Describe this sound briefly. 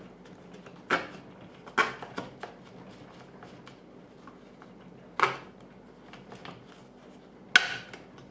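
Kydex cheek-rest shell being pushed and worked by hand onto a plastic rifle stock: scattered clicks, taps and scrapes of hard plastic on plastic.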